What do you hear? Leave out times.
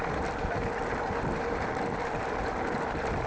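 Wind on the microphone and the rolling noise of a bicycle on the move.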